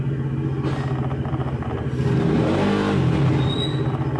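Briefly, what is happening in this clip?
Steady low engine hum of a motor vehicle running nearby.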